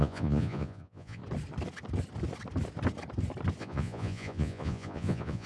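Running footsteps on a tarmac road in a quick, steady rhythm of thumps, several a second, the sound dropping out briefly about a second in.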